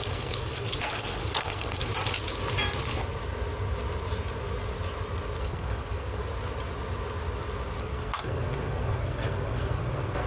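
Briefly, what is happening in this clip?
Bacon frying in its fat on a flat-top griddle, with dense crackling and popping.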